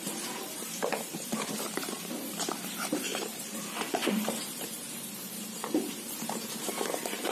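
Small cardboard watch boxes being handled and opened by hand: scattered light taps, scrapes and rustles of cardboard and plastic packaging.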